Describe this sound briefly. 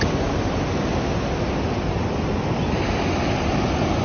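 Steady rush of fast-flowing river water churning over rapids.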